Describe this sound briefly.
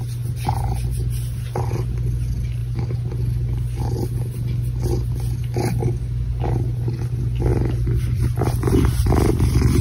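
Domestic cat purring steadily and contentedly as it is stroked.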